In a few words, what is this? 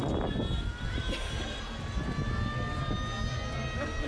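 vehicle horn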